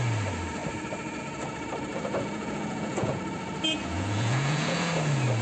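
Opel Combo C's Z13DT 1.3 four-cylinder turbodiesel running, heard from inside the cab. It is blipped twice, near the start and again about halfway through, rising and falling in pitch each time, and idles steadily in between.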